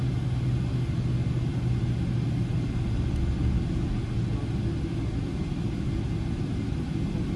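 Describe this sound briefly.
GE90-115B turbofan engines of a Boeing 777-300ER at low taxi thrust, heard inside the cabin as a steady low rumble.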